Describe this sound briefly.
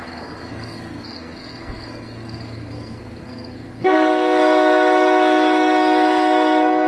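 SEPTA Silverliner V electric commuter train hums steadily while stopped or creeping at the station.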